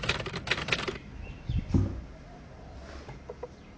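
Metal door knob and latch rattling with a quick run of clicks for about a second as a door is opened, followed by a dull thump about two seconds in.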